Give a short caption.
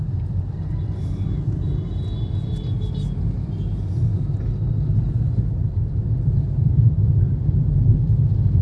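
Steady low rumble of engine and road noise heard inside a Hyundai Grand i10 Nios hatchback as it drives slowly on town roads.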